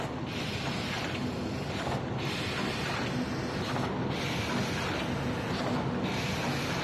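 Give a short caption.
Automatic paper takeout box forming machine with wire-handle fitting running at about 32 boxes a minute.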